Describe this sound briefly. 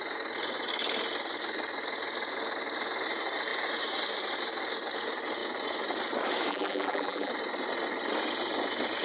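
Sonalika tractor's diesel engine running steadily under way, a dense, even clatter heard from the driver's seat.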